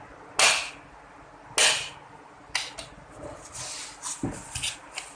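Two sharp snaps a little over a second apart as the insulation tester's test probe tips are brought together, followed by softer clicks and rustling as the test leads are handled.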